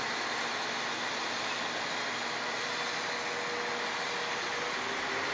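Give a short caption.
Transport for Wales Class 197 CAF Civity diesel multiple unit running past and away.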